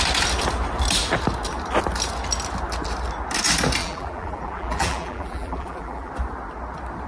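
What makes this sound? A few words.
clicks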